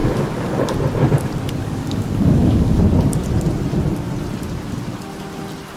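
Rain falling with rolling thunder; the rumble swells about two seconds in and dies away over the next few seconds.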